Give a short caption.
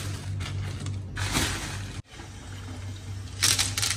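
Clam shells clicking and clattering as hands sift through a heap of clams.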